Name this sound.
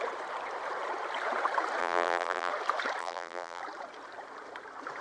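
water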